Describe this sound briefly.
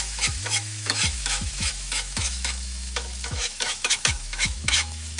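Eggs and hashbrowns sizzling on a hot steel flat-top griddle while a metal spatula chops and scrapes across the griddle top in quick, repeated strokes.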